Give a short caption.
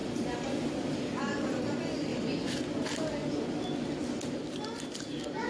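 Indistinct background chatter from other people, with a steady low hum and scattered light clicks and clatter.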